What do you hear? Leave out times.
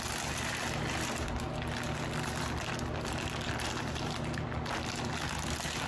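Takeout food packaging rustling and crinkling as it is handled, with a few light knocks, over a low steady hum.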